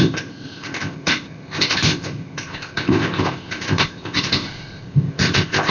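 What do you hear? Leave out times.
An arcade stick being played hard: rapid clattering clicks of the arcade buttons and the Crown 303 joystick's lever rattling against its gate, in quick flurries with short pauses.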